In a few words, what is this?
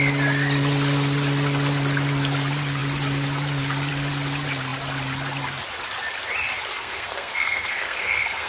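om chant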